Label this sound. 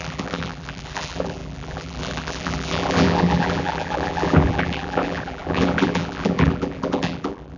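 pigeon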